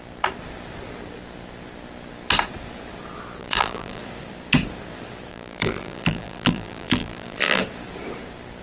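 Laptop keys pressed one at a time: about ten separate clicks, sparse at first and then closer together, the loudest near the end.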